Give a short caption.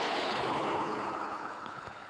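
A vehicle passing on a rain-soaked road, its tyres hissing through the standing water.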